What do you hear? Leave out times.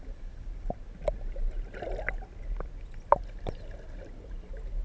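Underwater sound of a scuba diver breathing through a regulator.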